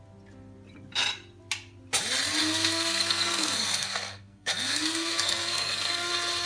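Small electric spice grinder grinding dry-roasted nigella, fenugreek and cumin seeds in two pulses with a short break between. Each time the motor whine rises as it spins up and drops as it slows. A few light clicks come first, as the grinder jar is handled.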